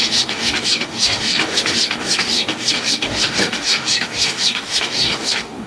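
A cat's claws scratching rapidly against a wall and the edge of a wooden chest of drawers, an even rasping about four strokes a second. The strokes stop shortly before the end.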